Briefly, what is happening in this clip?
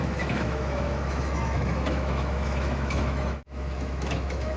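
JCB JS205 crawler excavator's diesel engine running steadily, broken by several abrupt cuts.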